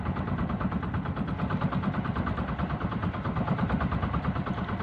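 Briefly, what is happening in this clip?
Outrigger fishing boat's engine running steadily with a fast, even putter.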